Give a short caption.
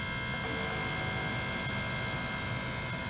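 Ultrasonic cleaner running with water in its steel tank: a steady, loud buzzing hum made of many held tones with a hiss on top.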